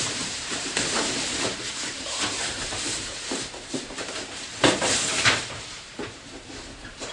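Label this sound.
packaging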